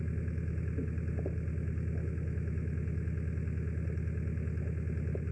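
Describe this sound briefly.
Steady, low, throbbing hum of an idling boat engine carried through the water.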